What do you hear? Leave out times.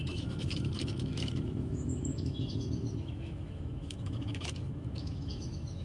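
Rose bush being pruned: a run of sharp snips, clicks and scrapes as stems and dead leaves are cut away. Birds chirp over a steady low background rumble.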